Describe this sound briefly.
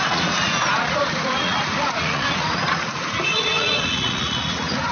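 Crowd voices talking over the steady low running of a JCB backhoe loader's engine.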